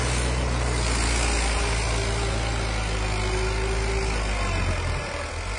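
Mahindra tractor's diesel engine running steadily under load as it pulls a tined cultivator through dry soil. It falls off in loudness about five seconds in, as the tractor draws away.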